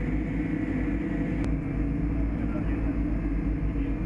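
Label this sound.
background noise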